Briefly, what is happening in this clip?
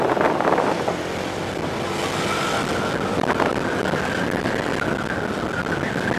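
Road traffic noise heard from a moving scooter: a steady rush of engines, tyres and wind.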